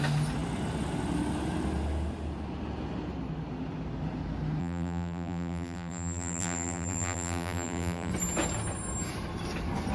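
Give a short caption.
Peterbilt 320 side-loading garbage truck with a natural-gas engine, revving as its automated arm picks up and dumps curbside carts, with air-brake hisses and clunks of the carts and arm.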